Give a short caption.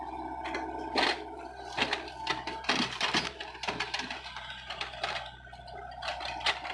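Doosan mini excavator running steadily with a constant whine over a low engine hum.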